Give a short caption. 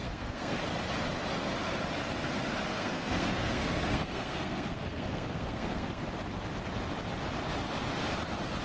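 Ocean surf breaking and washing in a steady roar, with wind buffeting the microphone.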